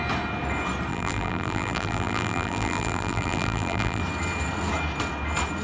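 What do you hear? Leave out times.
Calgary C-Train light-rail train passing through a level crossing.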